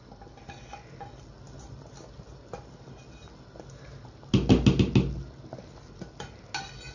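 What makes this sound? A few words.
spoon and pot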